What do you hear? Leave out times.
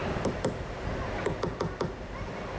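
A hand hammer tapping on the metal of a concrete pump's water pump.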